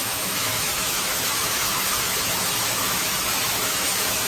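Water running steadily in a bathroom, an even unbroken hiss with no change in level.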